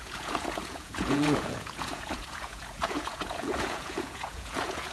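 Water splashing and dripping through the netting of a mesh fish trap as it is lifted and handled, with scattered knocks and low rumbling handling noise. A short voice sound comes about a second in.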